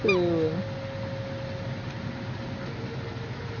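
A person's high voice saying a couple of words at the start, then a few seconds of steady outdoor background noise with a faint steady hum that fades out about three seconds in.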